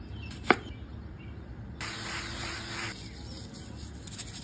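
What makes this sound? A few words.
food mixing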